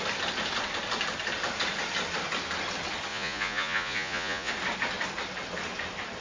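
Automatic garage door opener running, rolling the garage door down. It is a steady mechanical run with a faint hum that slowly gets quieter.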